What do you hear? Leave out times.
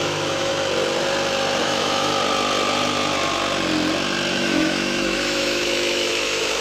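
Milwaukee M12 FUEL FJS cordless brushless jigsaw cutting through 15 mm plywood: a steady motor and blade whine, its pitch sagging briefly a few times.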